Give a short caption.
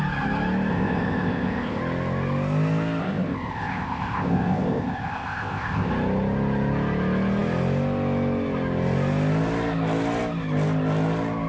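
2014 Ford Mustang GT's 5.0-litre V8, through a Roush cat-back exhaust and heard from inside the cabin, revving up and falling back over and over through a drift, with the tires squealing.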